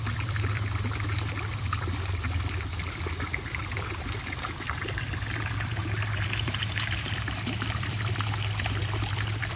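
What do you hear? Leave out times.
Garden pond fountain and small waterfall splashing and trickling steadily into the pond, with a steady low hum underneath.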